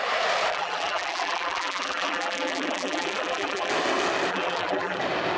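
Loud, even roar of four F/A-18 Hornet jets' engines flying a slow turning pass in diamond formation, at its harshest and hissiest about two to three seconds in.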